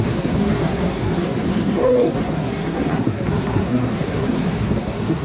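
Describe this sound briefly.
Category 4 hurricane winds and wind-driven rain blasting past the vehicle in a loud, steady rush, with gusts buffeting the microphone.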